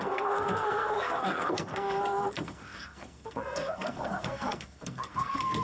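Hens clucking in several short stretches, with a higher, held call near the end.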